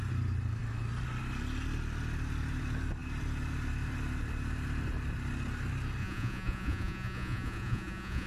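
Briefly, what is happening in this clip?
Polaris ATV engine running steadily while riding along a rough field track.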